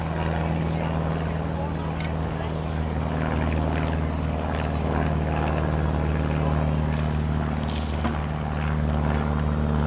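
A steady low motor hum, like an engine or generator running, with faint indistinct voices in the background.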